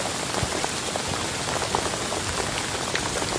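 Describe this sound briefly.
Steady rain falling: an even hiss with many small, scattered drop ticks.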